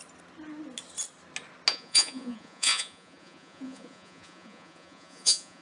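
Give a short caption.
Metal murukku press parts, the perforated shape discs and the threaded cap, clinking and clattering as they are handled and set down on a hard counter: about ten sharp clinks.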